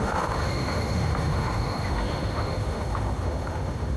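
Plastic toy trucks being handled on a tiled floor: a scatter of light, sharp plastic clicks over a steady low rumble.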